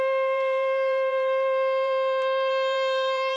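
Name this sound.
conch shell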